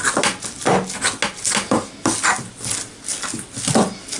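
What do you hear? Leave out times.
A metal fork clinking and scraping against a plastic food-processor bowl and a stainless steel mixing bowl as minced sausage meat is scraped out and stirred, in irregular clatters with a couple of short pauses.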